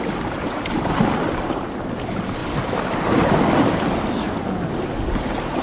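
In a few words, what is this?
waves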